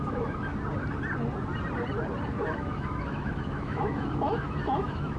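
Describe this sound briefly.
Repeated honking animal calls.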